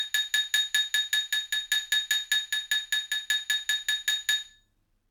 Sound effects > Other
Glass applause 23
Tascam, wine-glass, XY